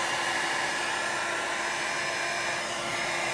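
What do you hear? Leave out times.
Handheld heat gun running steadily, blowing hot air across wet alcohol ink to push and spread it. A constant hum under a rushing hiss of air that wavers as the tool is moved over the paper.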